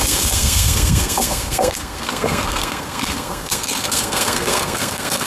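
Aluminium foil rustling and crinkling as it is pulled from the roll and handled, dying down after about two seconds to faint scattered crinkles. A hen clucks briefly at the start and again about two seconds in.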